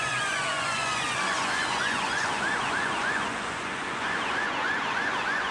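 Police vehicle sirens sounding together: a fast yelp over a slow, falling wail at first, then a rapid yelp of quick rising whoops about three a second, with a brief break in it about two-thirds of the way through.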